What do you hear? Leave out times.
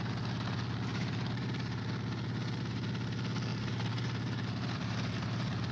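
Steady engine and rotor drone of a hovering Sikorsky HO4S anti-submarine helicopter, a low hum with a wide rushing noise above it.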